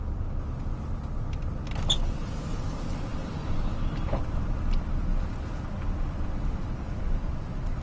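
Steady low road rumble of a car driving on a paved road, heard from inside the cabin.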